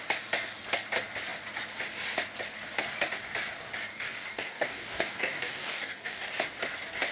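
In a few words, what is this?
freight train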